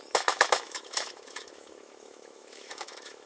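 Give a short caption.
Quick runs of sharp rattling knocks and water splashing, fitting corrugated metal sheeting being handled and set down in shallow pond water.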